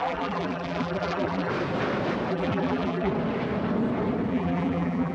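Jet engine roar from a formation of F-16 Fighting Falcon fighters flying overhead: a steady, noisy roar whose pitch sinks lower over the few seconds.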